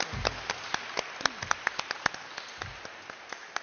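Audience applause, many hands clapping irregularly, thinning out toward the end.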